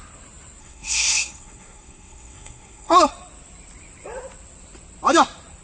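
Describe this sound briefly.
Dogs barking.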